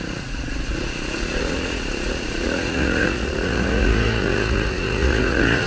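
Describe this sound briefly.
KTM dirt bike engine running steadily through a long water crossing, with water splashing off the front wheel and the throttle varying a few times.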